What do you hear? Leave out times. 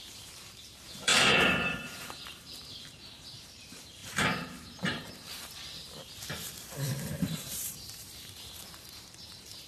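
Sheep bleating and shifting about while a ewe is caught and handled.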